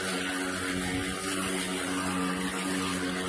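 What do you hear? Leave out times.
Cordless battery-powered lawn mower running, its electric motor and spinning blade giving a steady hum.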